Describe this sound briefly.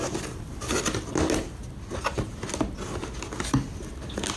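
Lawnmower grass box being assembled: the metal wire frame knocks and clicks against the hard plastic base as it is worked into place, with fabric rustling between. Irregular sharp taps and clatters, a few of them louder.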